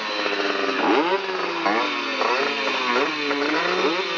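Yamaha F1ZR two-stroke motorcycle engine, stationary and revved in sharp throttle blips. The pitch jumps up and drops back about five times, with the engine running on between blips.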